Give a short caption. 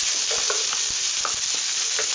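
Diced onions, pickled gherkins and beetroot sizzling in hot oil in a frying pan, a steady hiss with many small pops and crackles as the beetroot is tipped in.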